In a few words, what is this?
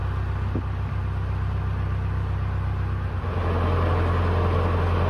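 boat engine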